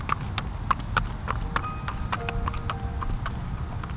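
A horse's hooves clip-clopping on asphalt at a walk, about three strikes a second, over a low steady rumble.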